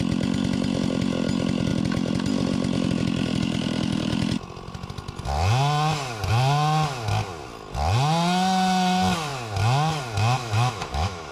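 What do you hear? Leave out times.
Gas chainsaw held at full throttle, cutting a back cut through a pine trunk.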